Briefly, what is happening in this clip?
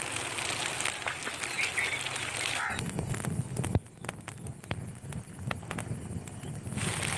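Birds calling outdoors, a string of short, harsh, repeated calls with lighter chirping between them.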